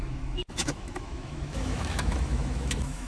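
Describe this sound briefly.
Scattered sharp clicks and knocks from plastic dashboard trim and a metal-cased car radio being handled and pulled from the dash, over a steady low rumble.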